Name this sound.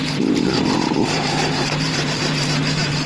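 motor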